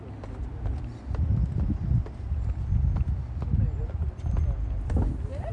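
Footsteps on pavement over an uneven low rumble, with faint voices.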